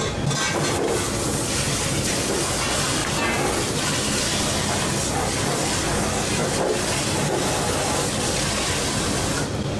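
A steady hiss of kitchen background noise that stops abruptly near the end. Over it come a few soft taps and rustles as a towel is pressed and rubbed over raw puffer fish flesh on a plastic cutting board.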